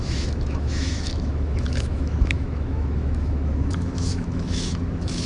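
Fly line being stripped in through the rod guides in short pulls: a rhythmic scraping swish about twice a second, with one sharp click about two seconds in.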